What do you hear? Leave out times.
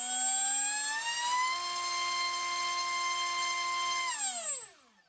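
MultiStar V-Spec 2205 2350kV brushless racing-quad motor spinning a Dalprop 4x4.5 three-blade prop on a 3-cell battery.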